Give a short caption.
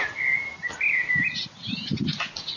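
A bird chirping faintly.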